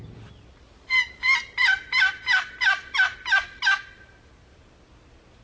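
Turkey yelping: a loud series of about nine notes, roughly three a second, each note breaking downward in pitch, lasting about three seconds.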